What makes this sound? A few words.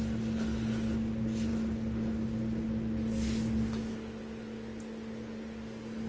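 hum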